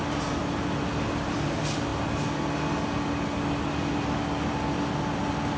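Motor-tilting induction melting furnace equipment humming steadily with one constant mid-low tone over a low rumble while the furnace body is tilted back upright after a pour, with a few faint clicks.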